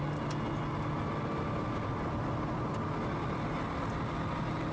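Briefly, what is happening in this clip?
Lotus Elise four-cylinder engine heard from inside the cabin, running hard under load at a steady high pitch.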